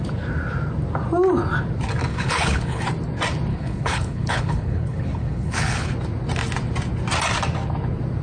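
A metal fork scraping and scooping food out of a styrofoam takeout box onto a plate, making a few short, soft scrapes and rustles. There is a brief vocal sound about a second in.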